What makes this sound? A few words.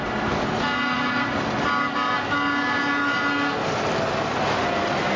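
rail maintenance machine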